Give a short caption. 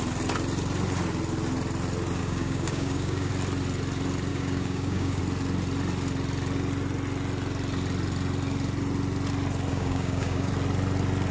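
Petrol roller lawn mower engine running steadily under load.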